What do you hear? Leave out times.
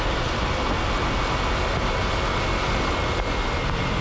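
On-board sound of a vehicle cruising at a steady speed: a continuous engine hum over wind and road rumble.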